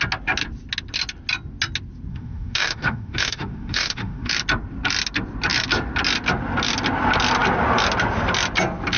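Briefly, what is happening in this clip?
Hand ratchet wrench clicking while tightening the lower mount of a truck's rear shock absorber.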